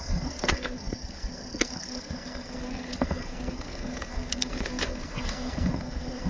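Mountain bike riding over rough ground: wind rumbling on the microphone, with frequent rattles and knocks from the bike and a steady low hum underneath.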